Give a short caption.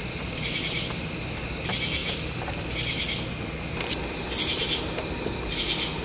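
Night insects chorusing: a steady high-pitched cricket trill.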